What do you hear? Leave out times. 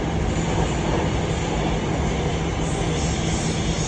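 Budapest M4 metro train (Alstom Metropolis) heard from inside the car while running through the tunnel: a steady loud rumble with a constant low hum.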